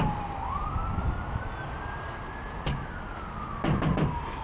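Knuckles knocking on a door: two knocks just after the start, one a little past halfway, and three louder knocks near the end. Under them an emergency siren wails, its pitch slowly sliding down, up and down again.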